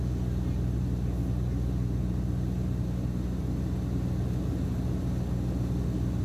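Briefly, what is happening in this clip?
Turboprop airliner's engine and propeller droning steadily in flight, heard from inside the passenger cabin: an even, loud low hum with a few steady deep tones.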